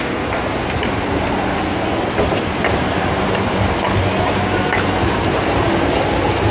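Footsteps on a paved street, a light click every half second or so with short gaps, over a low steady hum of street noise.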